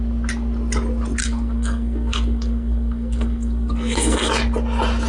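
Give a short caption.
Eating sounds from a bowl of seonji gukbap: chewing, with scattered small clicks of a metal spoon against a stainless steel bowl and a few longer, louder mouthfuls.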